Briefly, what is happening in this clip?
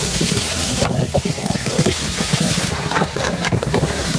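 Rushing stream water pouring over rocks, a loud, steady, rumbling churn, with wind buffeting the microphone.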